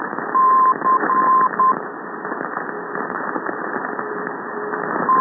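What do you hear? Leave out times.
Non-directional beacon received on a software-defined radio in AM mode: a tone keys the beacon's Morse-code identifier in short and long beeps.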